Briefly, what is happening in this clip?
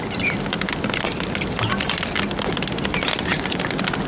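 Wood campfire crackling, with many irregular sharp snaps over a low steady rush of the flames.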